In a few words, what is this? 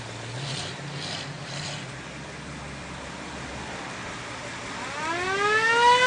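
car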